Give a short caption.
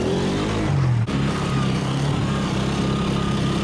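250 cc sport ATV engine running hard and revving up and down as the quad is ridden, with its pitch rising and falling throughout.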